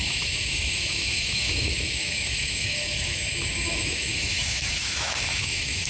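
Steady high hiss with a faint thin whine in it. About five seconds in comes a short stretch of rustling, then two sharp clicks close together near the end.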